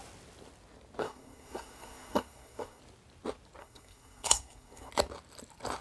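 A person biting and chewing crunchy food close to the microphone, with crisp crunches of a fresh cucumber. The crunches come one after another, about one a second, and the sharpest pair falls a little past halfway.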